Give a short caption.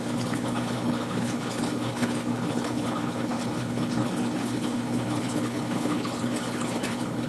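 Saltwater aquarium sump running: a steady rush of circulating water with a low, even pump hum.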